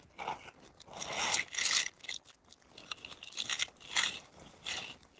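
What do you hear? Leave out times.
Nylon tent fabric and a plastic tarp rustling and crinkling in irregular bursts as the tent body is unfolded and spread out by hand.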